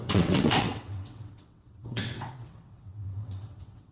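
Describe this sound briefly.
A few short knocks and rattles, like tools or parts being handled, over a steady low hum.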